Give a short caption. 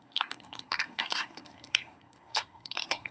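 Plastic wrapper of a Shopkins blind pack crinkling as it is opened by hand, in a string of short, irregular crackles.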